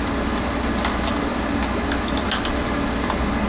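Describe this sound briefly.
Computer keyboard and mouse clicking irregularly as hotkeys are pressed and edits made, over a steady low hum.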